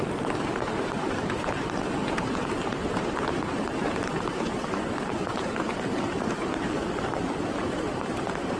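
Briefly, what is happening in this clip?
Light rain pattering: a steady hiss with many small, irregular clicks and taps throughout.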